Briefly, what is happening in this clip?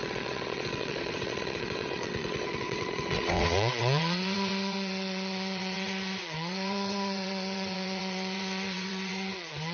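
Stihl MS381 two-stroke chainsaw ripping a hardwood log lengthwise, its engine running rough and heavily loaded in the cut.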